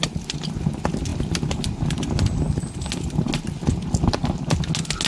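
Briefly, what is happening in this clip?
Scattered sharp clicks and knocks at an uneven pace over a faint low background.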